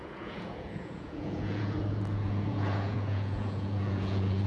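Single-engine floatplane passing overhead: a steady propeller and engine drone that comes in about one and a half seconds in and grows louder as it approaches.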